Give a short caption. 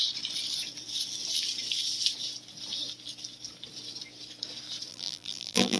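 Cat chewing a small piece of chicken treat: a run of soft, quick, crunchy clicks.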